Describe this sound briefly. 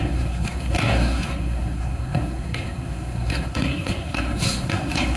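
Small irregular clicks and scrapes of a precision screwdriver being handled, its bit changed, and turned in the tiny cover screws of a laptop hard drive.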